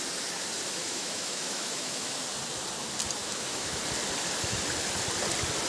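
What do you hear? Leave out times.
Rushing water of a stream or waterfall, a steady hiss that grows gradually louder, with a few faint knocks underneath.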